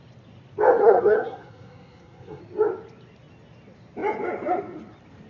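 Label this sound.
dog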